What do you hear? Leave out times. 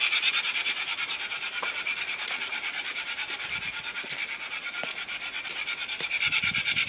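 LGB Stainz G-scale model locomotive running on garden track.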